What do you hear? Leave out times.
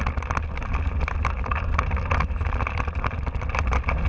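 Mountain bike riding fast over a rocky dirt trail, heard through a handlebar-mounted camera: a steady low rumble of wind and vibration with continual rattling and clatter from the bike jolting over stones.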